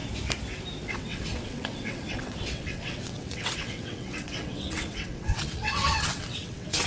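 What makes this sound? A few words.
waterfowl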